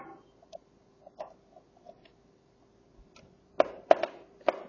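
Small screwdriver working the screws of an Acer ES1-512 laptop's bottom cover: scattered light ticks and clicks, with a cluster of sharper, louder clicks from a little under four seconds in.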